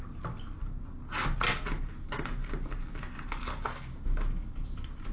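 Hands handling sealed trading card boxes and their plastic wrap: crinkling and rustling in short, irregular bursts, strongest about one and a half seconds in and again near four seconds.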